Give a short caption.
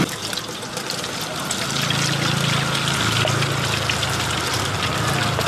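Deep-frying oil sizzling and crackling steadily in a wok around egg-battered skewers of sempol ayam, with scattered pops.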